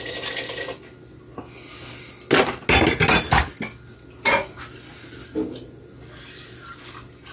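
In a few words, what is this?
kitchenware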